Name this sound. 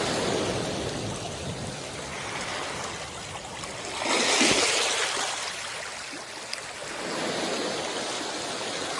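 ocean waves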